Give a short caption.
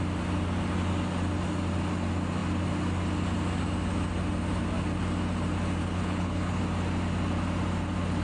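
Heavy construction machine's diesel engine running steadily at an even, unchanging speed.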